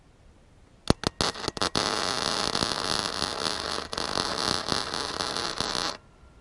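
Wire-feed welder arc on a steel car frame, tacking in a replacement section: a few short stuttering starts about half a second in, then a steady crackling hiss for about four seconds that cuts off suddenly.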